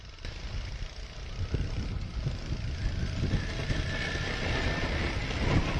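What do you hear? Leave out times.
Wind rushing over the microphone of a moving motorcycle.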